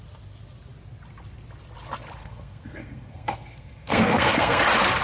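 A long-tailed macaque plunging into a pool of water: one loud splash about four seconds in, followed by about a second and a half of churning water.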